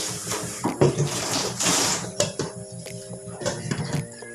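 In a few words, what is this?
pouring water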